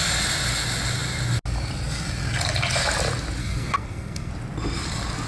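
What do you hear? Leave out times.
Water poured from a steel vessel into a pressure-cooker base of pea gravy, splashing and gushing into the liquid.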